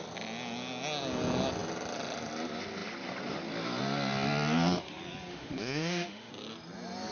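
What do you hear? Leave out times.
Children's dirt bike engines revving up and down through the mud, the pitch rising and falling with each twist of the throttle.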